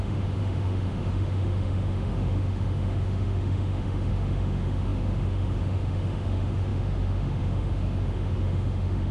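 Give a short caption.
Cabin noise of a Cessna 172SP in flight: its four-cylinder Lycoming engine and propeller droning steadily, with a low hum and rushing air, heard inside the cockpit.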